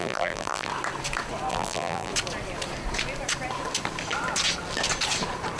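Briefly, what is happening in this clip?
Pickleball paddles striking a hard plastic ball in a doubles rally.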